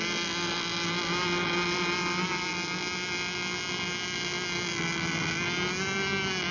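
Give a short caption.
Several radio-controlled racing boats running at speed on the water, their motor notes overlapping and sliding up and down in pitch.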